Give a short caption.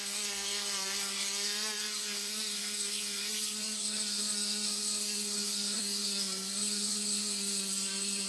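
Multirotor drone's electric motors and propellers buzzing steadily, heard from the camera on board.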